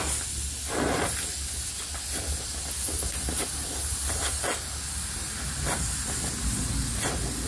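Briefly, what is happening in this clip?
Oxy-acetylene welding torch flame hissing steadily while filler rod is fed into a weld on sheet steel.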